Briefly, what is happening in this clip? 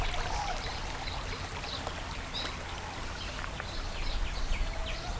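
Ambient water sound, like a trickling stream, with scattered short chirps over a steady low hum.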